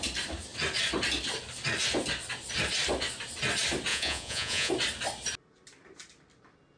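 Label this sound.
dog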